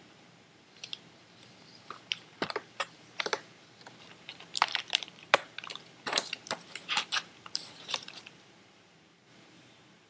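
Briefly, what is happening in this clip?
Hands handling a cardboard enclosure: a string of light knocks, taps and scrapes in clusters as its hinged cardboard front flap is opened and shut.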